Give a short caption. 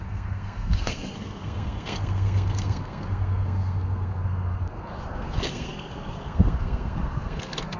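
Wind buffeting the action-camera microphone as a continuous low rumble.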